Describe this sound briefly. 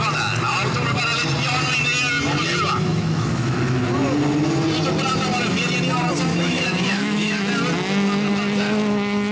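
Several bilcross race cars' engines revving hard on a dirt track. Their overlapping engine notes climb and drop again and again with each gear change and lift for the corners.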